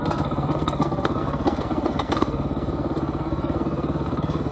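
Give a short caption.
Single-cylinder four-stroke enduro motorcycle ridden along a rough forest trail, its engine note rising and falling with the throttle. The bike clatters over the bumpy ground, with a few sharp knocks.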